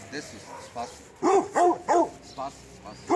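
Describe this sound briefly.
Pit bull barking in quick runs of three or four barks, about five runs with pauses between.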